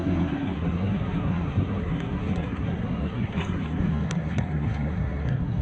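Car engine running steadily under driving, with tyre and road rumble, heard from inside the cabin.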